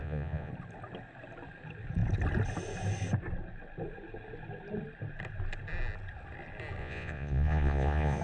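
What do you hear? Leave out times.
Scuba diver breathing underwater through a regulator.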